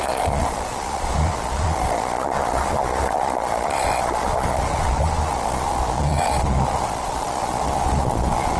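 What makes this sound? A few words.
river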